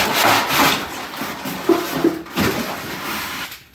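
Styrofoam packing rubbing and scraping against a cardboard box as a stand mixer is worked out of it, with a few short knocks and squeaks. The scraping stops shortly before the end.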